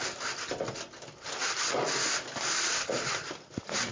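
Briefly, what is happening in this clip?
A chimney brush scraping in irregular strokes inside a metal stovepipe, worked up and down on a cord, to scrub creosote out of the pipe.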